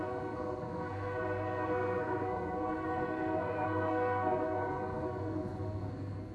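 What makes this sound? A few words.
train horn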